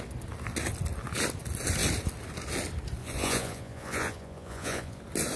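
Irregular crunching and crackling, a few short bursts a second, from a person walking with the recording phone in hand.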